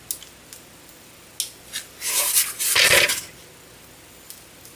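Spackle being squeezed out of a plastic piping bag through a 1M star tip to pipe a border: a few short rustling squeezes, the loudest about three seconds in, with faint ticks between them.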